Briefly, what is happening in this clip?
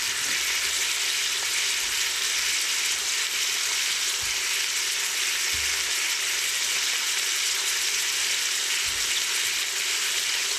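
Chicken thighs browning in hot oil in an Instant Pot's stainless steel inner pot on the sauté setting.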